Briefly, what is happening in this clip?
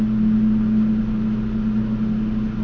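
Steady low electrical hum of a machine running in the room: one unchanging drone with a buzzy tone.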